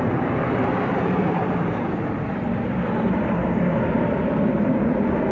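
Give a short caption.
USAF Thunderbirds F-16 Fighting Falcon jet passing overhead.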